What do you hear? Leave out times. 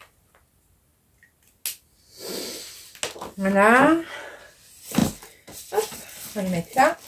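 Plastic-sleeved cross-stitch kits crinkling and rustling as they are handled and sorted into a plastic storage box, in two spells.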